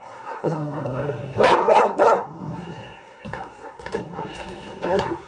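Dog barking: three quick barks about one and a half seconds in and another about four and a half seconds in.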